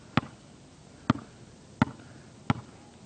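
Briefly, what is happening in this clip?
A basketball being dribbled on concrete.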